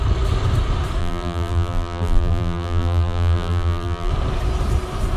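Steady, fluttering low rumble of wind buffeting the microphone while riding a bicycle.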